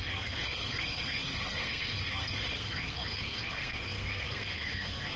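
Outdoor animal chorus: many short, falling chirps repeating rapidly and overlapping, over a steady high insect drone and a low rumble.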